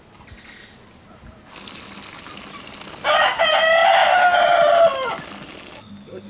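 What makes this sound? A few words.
rooster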